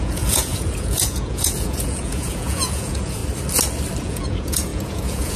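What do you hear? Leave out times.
Scissors snipping through water spinach stems to harvest them: about a dozen short snips at uneven intervals.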